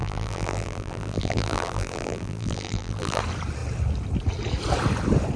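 Small waves lapping at the edge of a calm bay, soft irregular washes over a low rumble of wind on the microphone.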